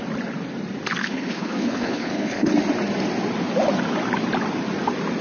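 Shallow water sloshing and trickling as hands work in it, with a few small splashes.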